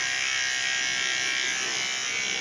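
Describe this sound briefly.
Small electric finishing trimmer, a men's body-hair trimmer, buzzing steadily as it clips the fur on a dog's belly.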